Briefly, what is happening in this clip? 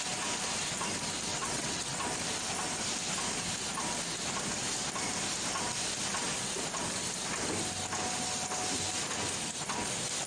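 Automatic cartoning machine running at production speed: a steady, dense mechanical clatter of rapid clicks over a constant hiss, with faint steady tones that come and go.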